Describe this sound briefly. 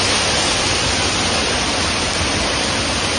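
Severe straight-line storm wind of 70+ mph blowing as a steady, unbroken rush through trees, with a low rumble of wind buffeting the microphone.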